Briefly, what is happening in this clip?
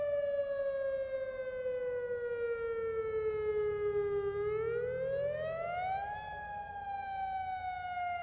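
AHAB tsunami warning siren, a tower of stacked disc-shaped horns, sounding its wailing alert tone for a tsunami evacuation, here as a test.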